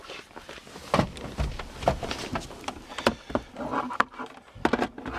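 Scattered clicks, knocks and rustles of a hand-held plastic OBD-II code scanner and its cable being handled and moved.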